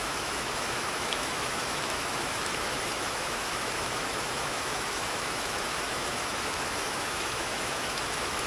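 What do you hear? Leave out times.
Rain falling steadily, an even hiss that holds without a break.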